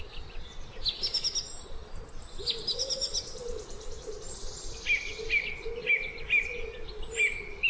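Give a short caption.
Wild birds chirping in repeated phrases of quick notes, with a higher buzzy trill and a lower wavering call underneath.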